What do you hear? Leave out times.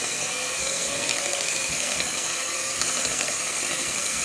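White electric hand mixer running steadily, its beaters whisking cake batter in a bowl: a continuous motor whine with a slight waver in pitch.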